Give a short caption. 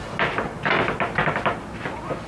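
Long thin wooden rolling pins rolling dough sheets on a wooden table.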